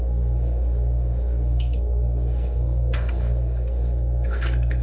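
A steady low hum with a faint regular pulse in it, and a few short, soft rustles as a small earring packet is handled and opened by hand.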